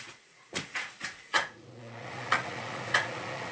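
Footsteps and light knocks of someone walking through a small room, then a steady low hum starts about one and a half seconds in and stops near the end.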